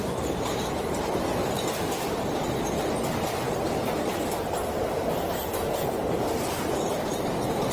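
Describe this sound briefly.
Subway train pulling out and running along an elevated steel track: a steady rumble of wheels on rails, with clicking over the rail joints.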